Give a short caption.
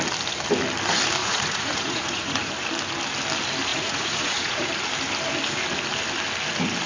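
Shrimp, garlic, shallots and chilli sizzling in oil with a little added water in a nonstick wok: a steady hiss.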